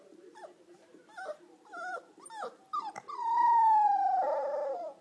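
Puppy crying: a string of short whimpers that drop in pitch, then one long whine about two and a half seconds in that slides slowly downward and is the loudest sound.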